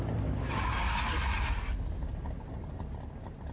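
A car engine rumbling low, with a loud screech of tyres skidding for about a second near the start.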